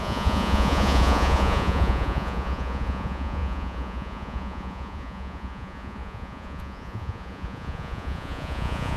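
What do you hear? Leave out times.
Motor vehicles passing on the road, including a motorbike.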